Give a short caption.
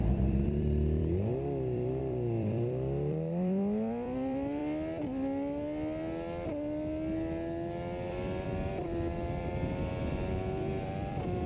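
BMW S1000RR's inline-four engine accelerating hard under full throttle.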